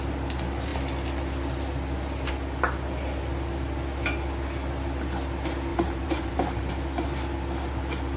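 Semolina being stirred and roasted in ghee in a pan with a spatula: scattered light scrapes and clicks of the spatula on the pan, with one sharper click about two and a half seconds in, over a steady low hum.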